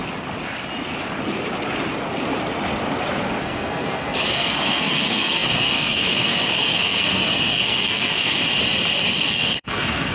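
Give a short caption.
Wind rushing over an action camera's microphone, with road-bike tyre noise on a concrete street.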